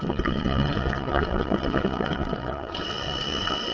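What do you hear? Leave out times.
A scuba diver breathing through a regulator, heard muffled inside an underwater camera housing.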